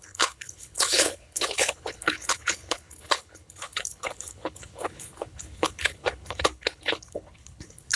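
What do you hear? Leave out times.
Close-miked eating: crisp crunching and chewing of raw vegetables with rice, in quick runs of crunches broken by short pauses.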